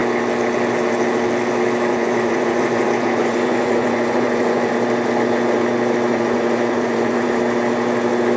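Mini lathe running at a steady speed, its motor and drive giving a steady hum, while the turning tool takes a very light cut on a spinning aluminum part.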